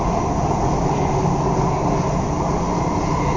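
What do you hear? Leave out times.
Chennai Metro train running between stations, heard from inside the carriage: a steady rolling noise with a constant low hum.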